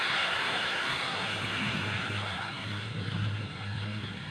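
Milk being poured from a packet into a hot pan of sautéed grated carrot and oats: a steady splashing hiss that fades away about halfway through as the pouring ends.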